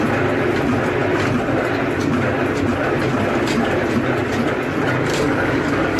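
Engine-driven borewell drilling rig running steadily, with a few light clicks over it.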